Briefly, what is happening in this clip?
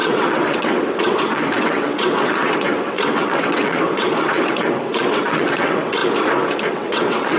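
SKY-201A automatic rope tipping machine running, a steady mechanical clatter with sharp clicks repeating in an even rhythm as it cycles through tipping the cord.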